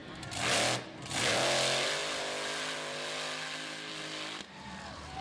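Big-block mud truck engine revved in two short bursts, then held at high revs for about three seconds as the truck drives through the mud pit, cutting off abruptly near the end.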